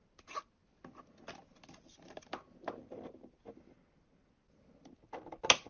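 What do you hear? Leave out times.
Plastic CD jewel case being handled and opened, a run of small clicks and rattles.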